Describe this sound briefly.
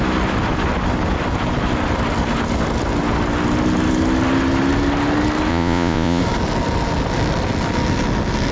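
Dirt bike engine running as it rides along, its pitch climbing again and again as it revs up through the gears, under heavy wind noise on the microphone.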